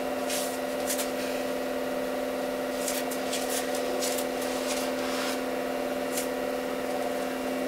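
Vibe Plate vibration platform running at speed setting 20, giving a steady hum, with light scattered ticks as hands and feet shift on its mat.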